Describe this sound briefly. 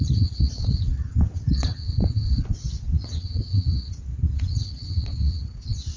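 Riverbank outdoor ambience.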